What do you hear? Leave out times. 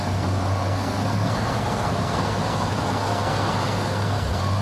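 Heavy diesel truck engines working under load in a tug-of-war between a KrAZ army truck and a KAMAZ dump truck.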